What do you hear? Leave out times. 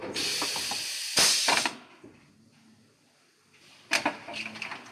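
Injection moulding machine cycling a 12-cavity flip-top cap mould.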